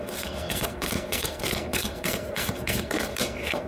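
A deck of round tarot cards being shuffled by hand: an irregular run of sharp card clicks and flicks.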